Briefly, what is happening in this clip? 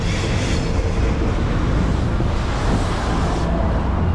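Steady low rumble of downtown street traffic mixed with wind on the microphone of a moving bicycle.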